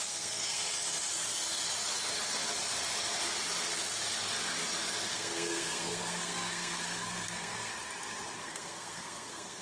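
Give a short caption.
Model train running on the layout's track: the steady whir of its small electric motor and the rumble of wheels on rail.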